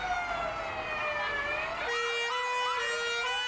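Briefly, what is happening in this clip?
Several fire engine sirens wailing at once, their rising and falling pitches overlapping out of step.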